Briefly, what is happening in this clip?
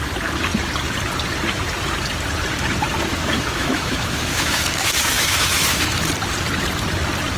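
Shallow creek trickling over a low rock ledge, a steady light rush of water.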